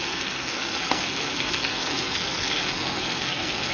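Pieces of fatty pork frying in a pan of bubbling hot fat, a steady sizzle. The pork is frying in the lard it is rendering.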